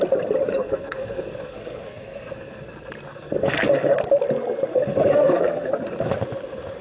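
A scuba diver's regulator breathing underwater. A gurgling burst of exhaled bubbles at the start, a quieter stretch, then a brief hiss about three seconds in and a second long bubbling exhalation.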